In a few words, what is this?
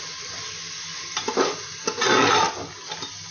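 frying food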